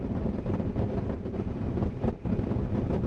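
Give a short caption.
Steam-hauled passenger train in motion, heard from an open carriage window: wind buffeting the microphone over the steady rumble of the carriage wheels on the track.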